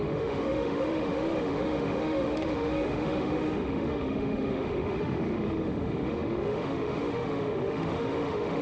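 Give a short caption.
Dirt late model race car's V8 engine at racing speed, heard from inside the cockpit.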